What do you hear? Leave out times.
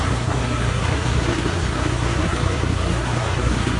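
Al-Ghazi tractor's diesel engine running steadily while the tractor drives through floodwater, heard from the driver's seat.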